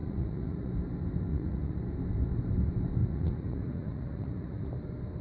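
Steady low hum and rush of aquarium air pumps and filters, with air bubbling up through the tanks. A soft knock near the end.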